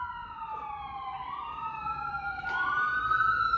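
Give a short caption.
Emergency vehicle sirens wailing, several overlapping tones gliding up and down, growing louder.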